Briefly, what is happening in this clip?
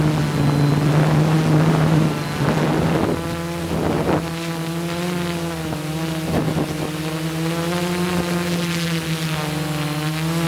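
Multirotor copter's electric motors and propellers humming steadily, the pitch wavering up and down as the craft pans and tilts, with short gusts of wind on the microphone.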